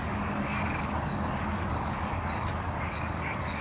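Steady rain falling on a flooded pond, with frogs calling over and over in short, high chirps.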